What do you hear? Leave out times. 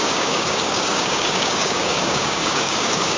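Steady rain falling into a puddle and on leaves: an even hiss of many drops with occasional sharper drips.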